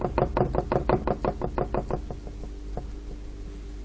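Quick, even taps of a paintbrush dabbing acrylic paint onto a stretched canvas, about seven a second. They thin out and fade about one and a half seconds in.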